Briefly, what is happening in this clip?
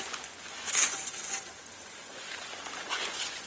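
Wood knocking and scraping against the logs and embers of a smouldering campfire as they are pushed into place with a split stick, with scattered sharp clicks and crackles.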